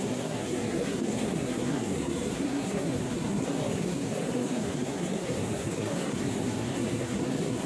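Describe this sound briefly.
Swift river current rushing steadily past the bank, a constant noise with no breaks.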